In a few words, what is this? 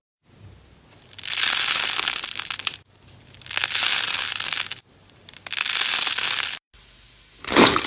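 slime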